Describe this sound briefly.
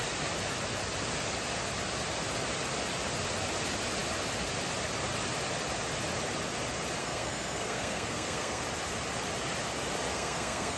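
Floodwater from a bayou over its banks rushing across a yard, a steady, even roar of moving water.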